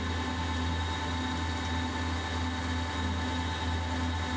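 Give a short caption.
Ganesh CNC lathe running through a cutting cycle on 3/8-inch aluminum bar: a loud, steady machine hum with several constant high-pitched whines over it.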